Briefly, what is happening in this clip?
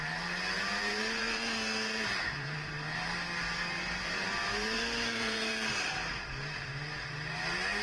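Polaris Indy Trail 500 snowmobile's two-stroke engine, revving up and easing off again and again as it rides through snow.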